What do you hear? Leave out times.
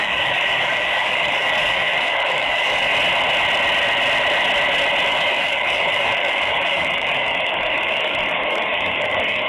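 Steady rolling noise of an HO scale model train's wheels on the track, heard through the flat car that carries the camera, with a high whine that wavers slightly in pitch.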